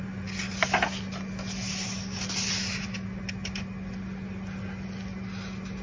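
Page of a paperback coloring book being turned by hand: a papery rustle starting about half a second in, with a few sharp crackles at its start, then a couple of light ticks. A steady low hum runs underneath.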